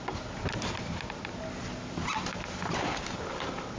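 Handling noise from a handheld camera being carried and turned: a scattered series of light clicks and rustles, some in quick little clusters.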